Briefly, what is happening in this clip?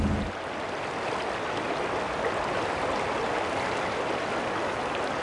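Road train's engine running inside the truck cab, a steady low hum.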